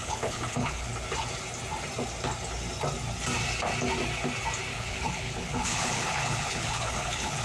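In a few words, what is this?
frying food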